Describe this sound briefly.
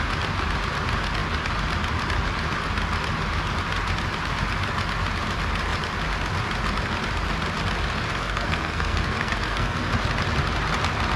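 HO-scale model trains rolling past on sectional track at close range: a steady rattling hiss of metal wheels on rail, with fine, rapid clicking throughout.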